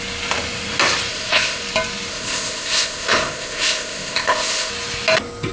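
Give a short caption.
A plastic spoon stirring diced onion, carrot and celery frying in a pot for a soffritto, the vegetables sizzling softly.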